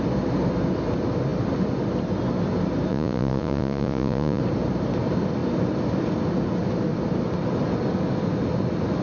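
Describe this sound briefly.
Steady jet airliner cabin noise in flight: engines and rushing airflow heard from inside the cabin, a constant deep noise with a faint steady hum.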